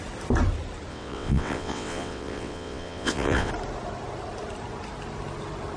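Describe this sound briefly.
A few scattered knocks and low thumps, about six, over a quiet background.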